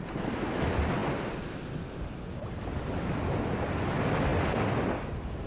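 Ocean surf breaking on a sandy beach, a steady wash that swells twice, with wind buffeting the microphone.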